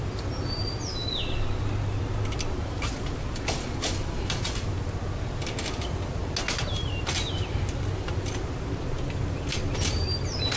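Irregular sharp metallic clicks and scrapes of a wire fence clip being wrapped around a steel T-post, fastening woven wire fencing to the post.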